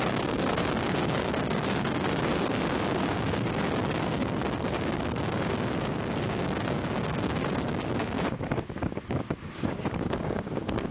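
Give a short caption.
Steady rush of wind and road noise from a car driving along a highway, with wind buffeting the microphone.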